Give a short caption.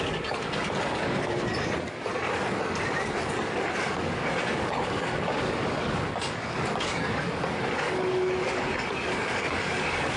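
Railway wagons and carriages of a mixed train rolling past, wheels clattering over the rail joints in a steady run of knocks and rattles, with a couple of brief wheel squeals.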